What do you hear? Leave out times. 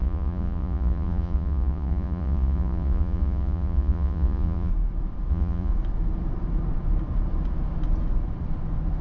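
Cabin road noise of a car driving on wet pavement.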